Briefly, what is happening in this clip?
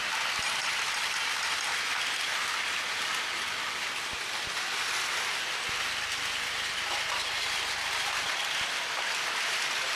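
Several battery-powered Plarail toy trains running at once on plastic track: a steady whirring and rattling clatter of small motors and wheels, swelling a little at times as a train passes close.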